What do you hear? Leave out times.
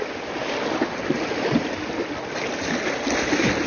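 Small sea waves washing steadily against a rocky shore, with a few sharp clicks and knocks.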